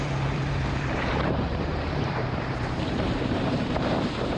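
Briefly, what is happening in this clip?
Off-road vehicle engine driving through soft dune sand, its pitch rising and falling again and again as the throttle changes, over a constant rush of noise.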